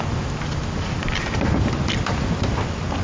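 Light clicks and handling noise as a PCI FireWire card is pressed into a motherboard slot inside a desktop computer case, with a few sharp clicks from about the middle onward over a low rumble.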